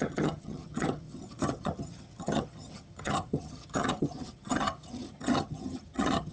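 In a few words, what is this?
scissors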